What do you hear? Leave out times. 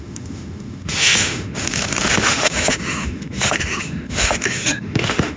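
Aluminium foil crinkling and tearing as a foil-wrapped parcel is opened by hand, in a string of rustling bursts with a few sharp clicks.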